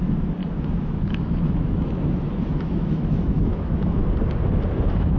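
Wind rumbling on the microphone of a bicycle-mounted camera as the bike rolls along a concrete path, growing a little louder near the end, with a few faint short ticks.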